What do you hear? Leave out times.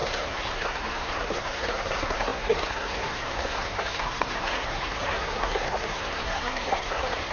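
Calm river water flowing steadily with a soft, even trickling babble.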